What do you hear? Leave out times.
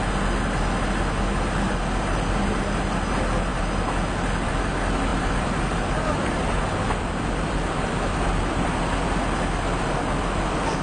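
Loud, steady traffic noise of running engines and passing vehicles, with a low engine drone under it; too noisy to make out voices over.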